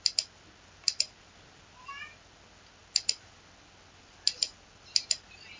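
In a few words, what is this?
computer mouse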